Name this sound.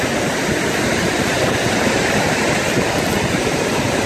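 ocean waves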